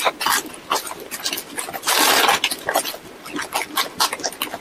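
Paper burger wrapper crinkling and rustling as it is handled and unwrapped: many small crackles, with one louder rustle about two seconds in.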